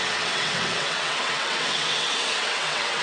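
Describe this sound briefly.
Corded electric hand drill running steadily with a constant whine as it bores holes into a wooden board.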